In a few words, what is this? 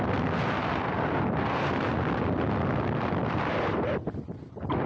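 wind noise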